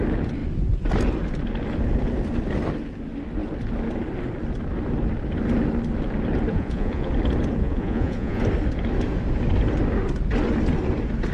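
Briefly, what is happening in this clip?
A full-suspension Propain Tyee mountain bike running fast down a gravel trail: tyres rumbling and crunching over loose gravel, with frequent rattles and knocks from the bike over bumps and wind rushing over the camera's microphone.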